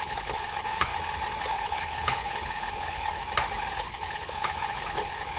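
Electric stand mixer running on low speed, its paddle mixing muffin batter as liquid is drizzled in: a steady motor whine with scattered light clicks.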